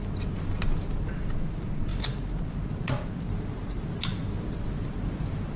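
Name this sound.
click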